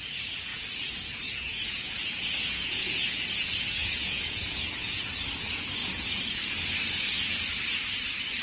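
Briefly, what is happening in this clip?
A dense, steady evening chorus of many birds chattering and calling together in the trees.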